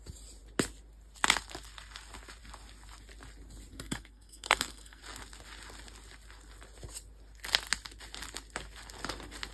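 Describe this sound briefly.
Soft gym chalk blocks squeezed and crushed by hand: irregular sharp crunches as the blocks break, with softer crumbling of loose chalk powder between them.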